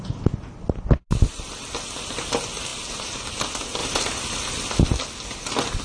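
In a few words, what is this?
frying food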